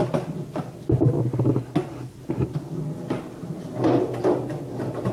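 Skateboard knocking and clattering on a concrete floor and a plywood board, with the sharpest knock about a second in and lighter ones after it. A longer scrape about four seconds in, as the board rides onto the plywood.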